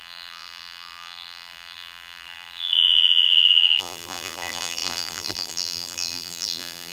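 Mountain forest ambience. A loud, high, fast-pulsing trill lasts about a second and cuts off abruptly. Then songbirds sing rapid runs of short falling notes and other chirps over an irregular rustling.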